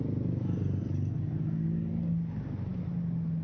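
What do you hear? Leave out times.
Motor vehicle engine running with road noise while driving.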